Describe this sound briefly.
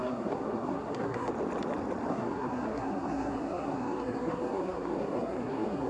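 Steady rush of flowing river water, an even noise that does not change.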